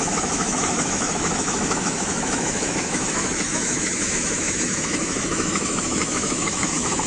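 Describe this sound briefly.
Farm machinery at work in the wheat harvest: the diesel engines of a tractor-mounted combine harvester and tractor running steadily under load, with grain unloading from the combine's auger.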